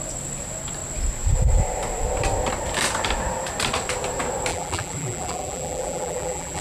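Mantled howler monkeys howling, a drawn-out droning call that swells and fades, over a steady high-pitched insect buzz. A low thump about one and a half seconds in, and a few sharp clicks around the middle.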